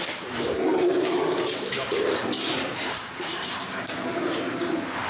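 Kennelled dogs whining in a low, wavering moan, with a few light clicks and rattles from the wire kennel panels.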